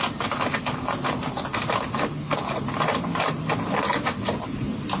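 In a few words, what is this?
wiring connectors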